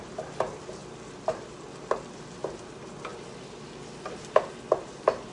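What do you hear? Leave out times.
Ground beef browning in a skillet being stirred and broken up with a utensil.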